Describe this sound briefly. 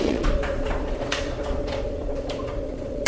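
A power cord being wrapped around the plastic cord hooks on the back of a Dyson Small Ball upright vacuum: the cord rustles and knocks against the body.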